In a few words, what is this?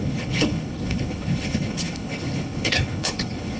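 folding stool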